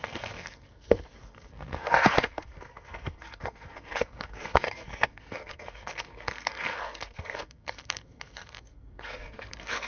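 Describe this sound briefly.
Plastic wrapping crinkling and tearing in irregular bursts with sharp clicks, as a sealed sports trading card box and its packs are opened by hand.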